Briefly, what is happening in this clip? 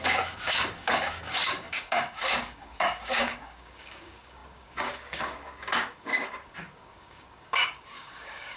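A power tool runs at a steady pitch with a whine.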